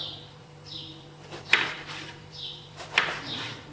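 Knife cutting peeled eggplant on a wooden cutting board: three sharp knocks of the blade against the board, at the start, near the middle and about three seconds in, with softer slicing swishes between them.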